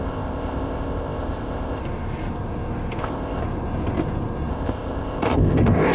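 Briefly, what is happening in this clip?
Steady hum of a car idling, heard from inside its cabin.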